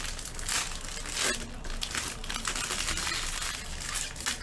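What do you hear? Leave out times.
Plastic and cellophane wrappers of Panini Prizm basketball card packs crinkling and tearing as they are handled and ripped open by hand, with sharp crackles at irregular moments.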